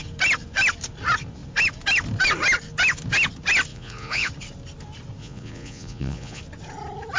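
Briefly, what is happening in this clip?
Pomeranian barking at the moving windshield wipers.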